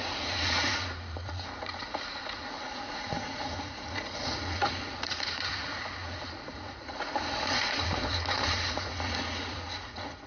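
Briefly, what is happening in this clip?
Ice hockey play heard from inside the goal: skates scraping and carving the ice, with sticks and puck clacking.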